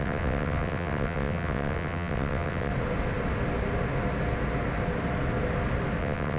On the platform, Waiting for the train, Station broadcast messages, Binaural recordings, Zoom H4n+ Soundman OKM II